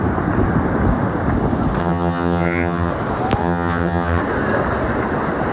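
River rapids rushing around an inflatable raft: a steady, even rush of churning white water.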